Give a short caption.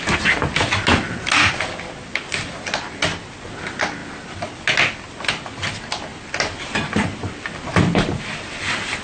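Plastic snap clips of an HP 15-F039WM laptop's screen bezel clicking into place as the bezel is pressed on around the screen's edges.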